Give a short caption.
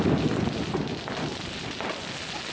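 Fireworks going off in succession.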